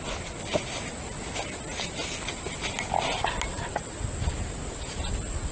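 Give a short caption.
Insects keep up a steady high-pitched drone.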